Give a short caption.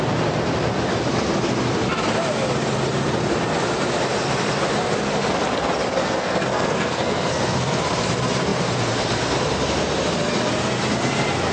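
Steady rumbling noise of a moving vehicle, with faint indistinct voices underneath.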